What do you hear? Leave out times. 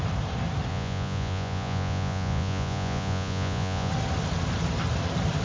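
Gleaner R62 combine harvesting soybeans, its engine and threshing machinery running steadily with a deep hum and a faint steady whine.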